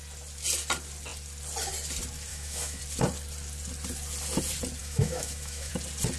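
Light scattered taps and clicks of a small knife against a plate while peeling the charred skin off roasted eggplants, the two sharpest about three and five seconds in, over a low steady hum.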